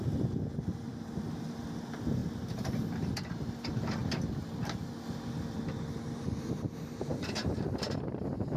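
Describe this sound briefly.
JCB 3DX backhoe loader's diesel engine running steadily under working load as the backhoe digs and loads broken rock, with scattered sharp knocks and clatter of stones against the bucket.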